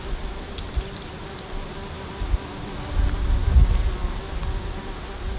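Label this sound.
insect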